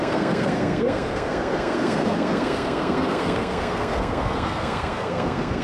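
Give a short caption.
Surf washing up the beach with wind buffeting the microphone: a steady rushing noise.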